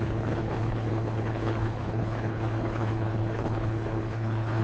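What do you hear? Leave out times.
Electric RC plane motor and propeller running at steady cruise throttle, a loud constant drone heard through the onboard FPV camera's audio.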